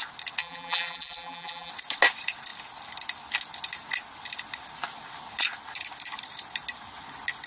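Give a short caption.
Quick small metallic clicks and ticks of an L-shaped Torx key turning screws out of a plastic rear-view mirror housing, with light handling of the plastic.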